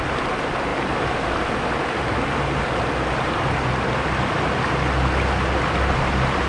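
Steady rush of river water flowing over its bed, an even wash of sound. A low rumble comes in underneath from about halfway through and swells toward the end.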